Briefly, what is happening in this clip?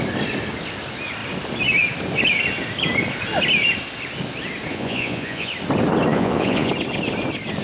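Several songbirds chirping and calling at dusk, with gusts of low rumbling noise on the microphone.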